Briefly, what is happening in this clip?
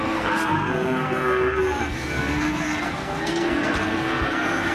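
Cattle mooing: several long, drawn-out calls that overlap one after another.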